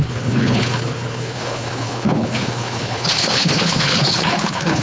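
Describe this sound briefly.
Handfuls of meat strips dropped into an empty aluminium stock pot.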